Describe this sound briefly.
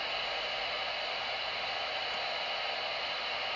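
Steady static hiss from a Voyage CB radio's speaker on an open AM channel, with no voice coming through.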